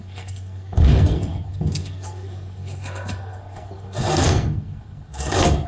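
Steel pry bar clunking and scraping inside a cast electric motor housing as a stuck part is levered loose: one loud clunk about a second in, then a few quieter knocks and scrapes.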